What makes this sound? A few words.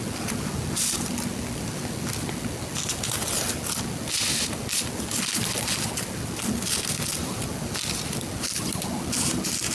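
tissue paper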